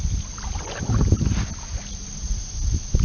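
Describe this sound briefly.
Canoe paddles dipping and pulling through river water beside an aluminum canoe, splashing in irregular strokes.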